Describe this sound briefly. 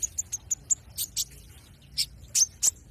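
Olive-backed sunbird (konin) calling: a rapid, irregular series of sharp, high-pitched chirps and ticks.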